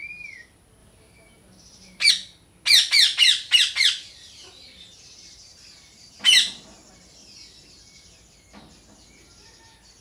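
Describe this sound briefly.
Green parakeet giving loud, harsh screeching calls.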